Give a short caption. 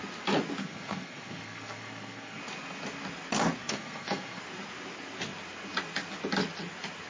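Scattered clicks and knocks from handling a hard road case.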